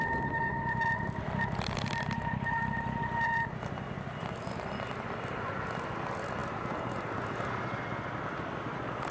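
Bicycle brake squealing in one steady high tone as the bike slows, cutting off sharply about three and a half seconds in as it comes to a stop. Wind and road rumble run under it, followed by quieter street noise.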